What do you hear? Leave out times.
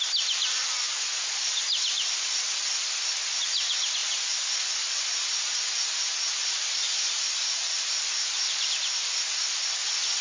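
Steady high-pitched insect chirring, like crickets.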